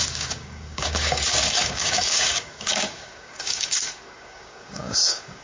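Foil trading card packs crinkling and tapping as they are handled and set down in a stack. The short crackles come close together for about four seconds, then only twice more.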